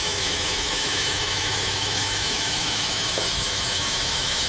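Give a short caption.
Horizontal band sawmill running, its blade cutting lengthwise through a log: a steady loud hiss over a low hum from the drive.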